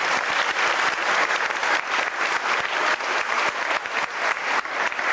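A crowd applauding: many hands clapping at once in a steady, even patter.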